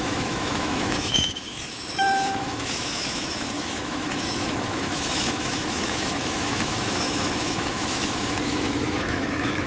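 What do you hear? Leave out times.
Wood lathe running, with a steady hiss of a mango-wood blank being worked by hand as it spins.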